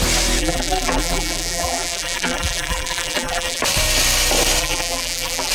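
Chopped onion, garlic, ginger and tomato sizzling in hot oil in a frying pan, stirred with a utensil that scrapes and gives a few sharp taps against the pan.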